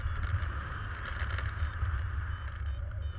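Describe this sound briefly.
Wind rushing over the camera microphone during paraglider flight, with a variometer beeping in short pulses of one pitch, the beeping that signals climbing air in a thermal.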